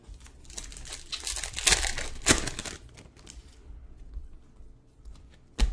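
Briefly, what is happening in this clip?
Trading-card packs being torn open.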